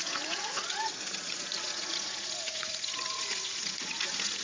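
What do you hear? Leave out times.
Tilapia frying in hot oil: a steady sizzle with scattered crackles and pops.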